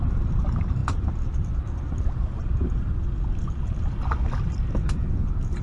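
Steady low rumble of wind and water around a small fishing boat, with two sharp clicks, about a second in and again about five seconds in.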